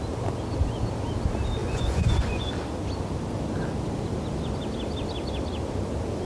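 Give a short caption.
Woodlark singing softly: a few scattered whistled notes.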